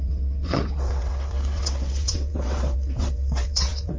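Crushed peanuts tipped off a plastic cutting board into a stainless steel bowl: a couple of sharp knocks in the first second, then faint rustling with a few scattered clicks and one more sharp click near the end.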